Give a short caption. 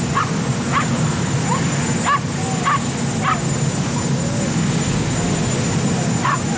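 Cavalier King Charles Spaniel yipping in about ten short, high barks over a steady low drone.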